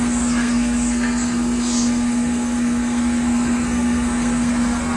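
OCA laminating machine running with a steady, even hum of one low tone.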